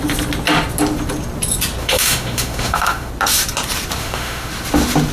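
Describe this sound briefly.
Scattered small clicks, taps and a few sharper knocks of a screwdriver and small metal parts as the screws holding a 3D printer's hot end are backed out and the hot end is lifted off the carriage.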